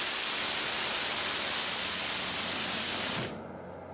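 M61A1 20 mm Gatling gun of a land-based Phalanx (C-RAM) mount firing one continuous burst of about three and a half seconds, the shots so fast they merge into a single sound. The burst cuts off suddenly, and a fainter noise carries on after it.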